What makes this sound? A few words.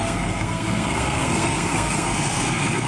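fire engine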